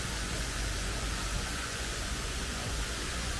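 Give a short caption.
Steady rushing hiss of water pouring from an artificial rock waterfall into a swimming pool.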